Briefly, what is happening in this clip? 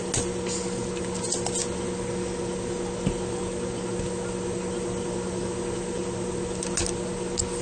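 Steady electrical hum with several overtones, under scattered small clicks and taps of metal tools on a circuit board.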